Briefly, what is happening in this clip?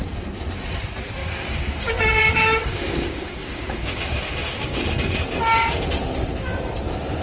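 Loaded grain hopper cars of a freight train rolling slowly past on the rails, with short pitched squeals now and then.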